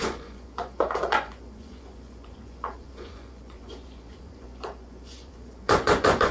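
Spatula scraping and knocking against a mixing bowl as chicken salad is pushed out into a plastic storage container: a few scattered knocks, then a quick run of four or five louder ones about six seconds in.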